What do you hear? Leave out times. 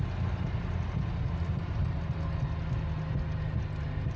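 Maserati BiTurbo twin-turbo V6 and its new Powerflow rear silencers at a steady cruise, heard from inside the cabin: a steady low drone with a slight pulse.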